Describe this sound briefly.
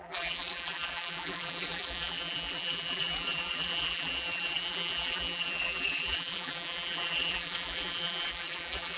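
Electric angle grinder grinding weld beads smooth on a metal motor-mount plate, its whine dipping in pitch each time it bears on the metal.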